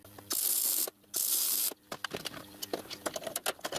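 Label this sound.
welder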